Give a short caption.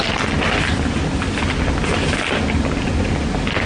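Packaging crinkling and rustling in several short bursts as small purchased items are handled and unwrapped.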